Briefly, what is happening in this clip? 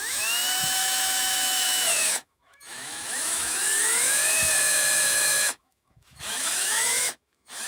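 Cordless drill spinning a hole saw through a plastic bumper cover, started and stopped in several short runs, each spinning up with a rising whine before holding steady.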